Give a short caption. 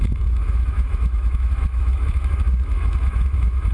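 Steady low rumble of wind buffeting a bike-mounted camera's microphone as a road bike descends at speed, with tyre and road noise from the wet pavement.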